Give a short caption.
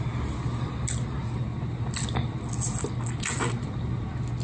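Close mouth sounds of eating hot-sauce-covered chicken wings: biting and chewing meat off the bone, punctuated by about six sharp, wet smacks.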